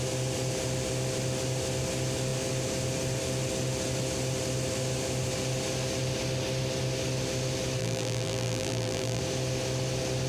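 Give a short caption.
Light propeller aircraft's engine droning steadily on final approach, with air rushing past the cabin.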